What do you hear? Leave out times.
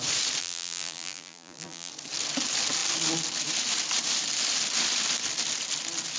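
A swarm of giant honeybees (Apis dorsata) buzzing steadily around their exposed comb.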